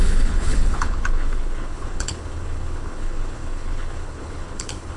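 A handful of separate clicks and taps on a computer keyboard and mouse, a few seconds apart, over a faint steady low hum.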